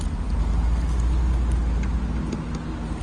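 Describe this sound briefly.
Low rumble of cars and traffic, with a few light clicks.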